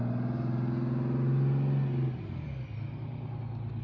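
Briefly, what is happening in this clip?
Diesel engine of a fire tanker truck running close by.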